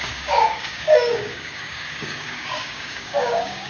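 Battery-powered toy cars running on a plastic racing track: a faint, steady whirring hiss with a few short, faint sounds mixed in.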